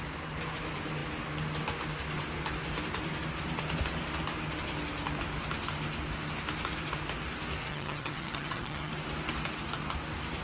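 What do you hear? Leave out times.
13 mm gauge model train, an electric locomotive hauling a rake of passenger coaches up a loop-line grade: a steady low motor hum with a fast, irregular ticking of wheels over the rail joints.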